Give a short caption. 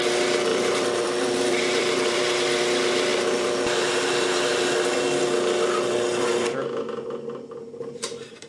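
Drill press running with a 1 5/8-inch hole saw.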